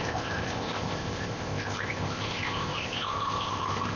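Vodka poured from a bottle into a tall glass of ice: a faint, steady trickle of liquid with a few small ticks, a little louder about three seconds in.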